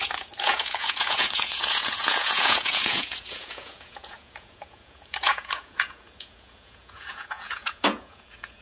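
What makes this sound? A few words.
plastic wrap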